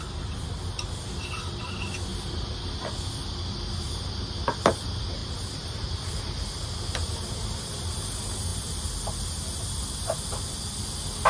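Steady high-pitched insect chorus, with a few light clicks and knocks of metal parts as a blower-fan motor and its squirrel-cage wheel are handled, the loudest knock about four and a half seconds in.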